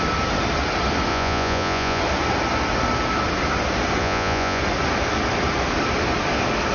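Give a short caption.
Loud, steady machinery noise of a container ship's engine room under way, many machines blending into one dense din.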